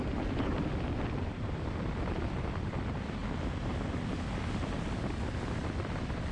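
Loud, steady wind noise buffeting the microphone of a camera on a moving motorbike, with the rush of the ride underneath.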